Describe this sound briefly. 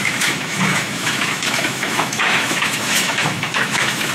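Paper rustling as students handle and turn the pages of printed reading packets, in short irregular rustles and light ticks.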